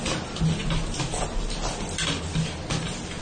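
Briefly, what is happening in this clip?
Irregular small clicks and smacks of eating by hand.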